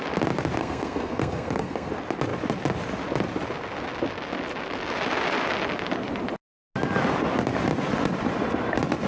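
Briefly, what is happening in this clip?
Aerial firework shells bursting in a rapid, dense run of bangs and crackling star effects.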